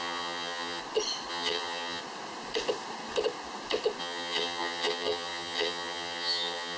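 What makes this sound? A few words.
clicks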